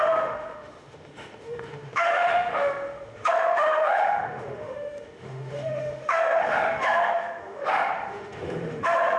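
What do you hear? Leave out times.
Dog barking during rough play, about sixteen short, sharp barks in irregular bunches of two or three with brief gaps between.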